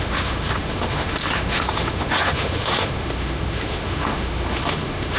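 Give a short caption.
Paper banknotes rustling and snapping as they are handled, fanned and counted out by hand, in short irregular crackles.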